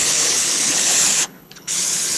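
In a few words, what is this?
aerosol spray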